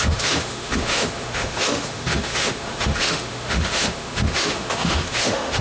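Soft, irregular thumps and rubbing, about two a second, from a person moving about with a handheld camcorder.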